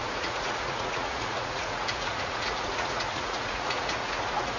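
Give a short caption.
Steady rain falling: an even hiss of rainfall dotted with many small ticks of individual drops, holding at the same level throughout.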